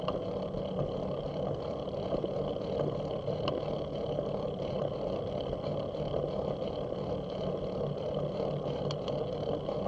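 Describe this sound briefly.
Steady wind and tyre noise from a moving bicycle, heard through a bike-mounted camera's microphone, with a few faint clicks.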